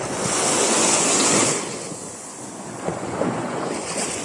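Small Gulf of Mexico waves washing over the sand at the water's edge in a steady hiss. One wash swells about half a second in and dies away before two seconds.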